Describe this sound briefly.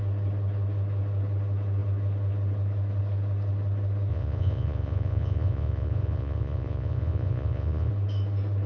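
Niga FC05-50 18-inch mini ceiling fan running at steady speed: a strong, steady deep motor hum with the whir of the spinning blades.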